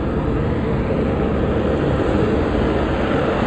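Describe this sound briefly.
A motor vehicle's engine running close by.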